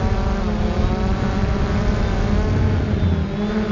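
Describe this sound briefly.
3DR Solo quadcopter's electric motors and propellers whining and droning, heard close up from the drone itself over a low rushing noise.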